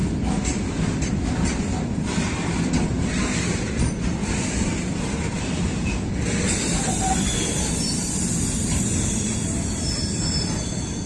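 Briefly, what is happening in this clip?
Freight train of open hopper wagons running through at speed: a steady rumble of wagons and wheels, with clattering over the rail joints.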